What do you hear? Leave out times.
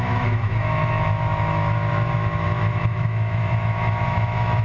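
Alfa Romeo 156 GTA race car's V6 engine heard from inside the cockpit, running hard at high revs.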